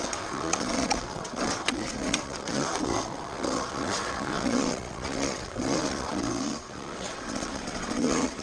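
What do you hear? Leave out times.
GasGas enduro motorcycle engine heard from the rider's seat, revving up and dropping back over and over as the throttle is worked.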